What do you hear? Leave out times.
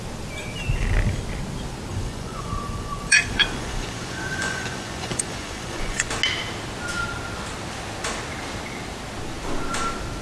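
Parts of a Land Rover Defender rear wiper motor being handled and taken apart by hand: scattered light clicks and clinks of the housing, shaft and gear.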